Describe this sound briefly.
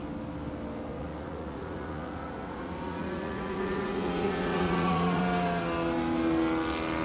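Engine of a radio-controlled Groovy 50 3D aerobatic model plane, powered by an ASP 91AR glow engine, flying overhead.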